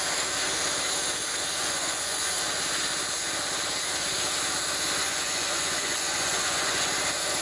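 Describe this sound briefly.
Gas cutting torch hissing steadily as it burns through steel beams, with an engine running steadily underneath.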